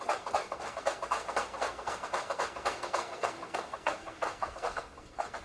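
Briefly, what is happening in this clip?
Hammer blows ringing on metal at a blacksmith's anvil.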